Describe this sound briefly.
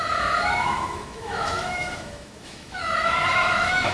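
Kitten meowing: three high, drawn-out meows, the third the longest.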